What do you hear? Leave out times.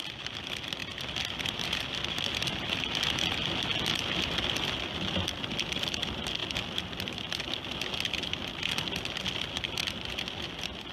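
Hailstorm: hailstones falling and striking the grass and ground in a dense patter of many sharp ticks.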